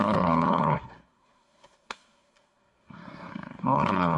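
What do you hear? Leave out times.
Yak calling: two loud, low bellowing calls.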